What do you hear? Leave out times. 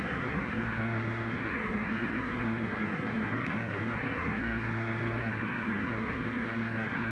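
Subway train running through a tunnel, heard from inside the car: a steady, loud rumble of wheels on rail with faint high squeals and a whine that glides in pitch.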